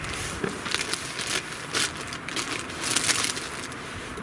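Irregular rustling and crinkling close to the microphone, with scattered sharp clicks.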